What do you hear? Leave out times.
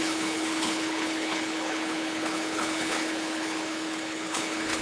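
RIDGID HD1400 14-gallon NXT wet/dry shop vacuum running steadily with a constant pitched motor hum, sucking dry leaves off a concrete floor through its wand and hose.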